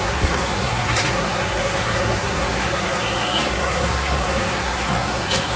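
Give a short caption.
Steady background hum and noise with a few faint clicks.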